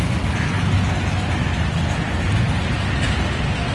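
Motorcycle engine running at idle: a steady low rumble with a rattling, uneven beat.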